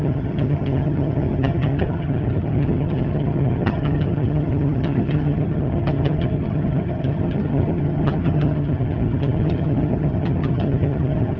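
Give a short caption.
A small 0-6-0WT well-tank steam locomotive running steadily along 760 mm narrow-gauge track, heard from the front of the engine, with its wheels clicking over the rail joints at irregular intervals.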